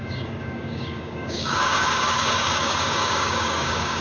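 A loud hiss of compressed air from the standing Amtrak Superliner train, starting abruptly about one and a half seconds in and then continuing steadily.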